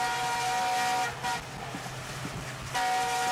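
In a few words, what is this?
train horn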